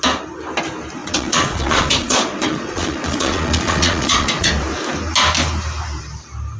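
Household objects being handled: an irregular run of clicks, knocks and clattering with rustling and a low rumble, two sharper knocks standing out in the middle and later.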